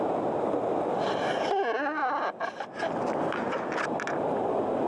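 Whitewater rushing loudly past a kayak-mounted camera. A sharp knock comes a little under two seconds in, then a brief muffled stretch, then a quick run of knocks and clicks about three to four seconds in.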